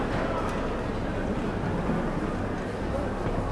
Market atmosphere, indoor hall
Ambiance de marché, dans une halle
Juvisy-sur-Orge, France, October 2017